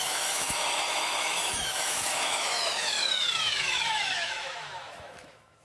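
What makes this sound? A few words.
mitre saw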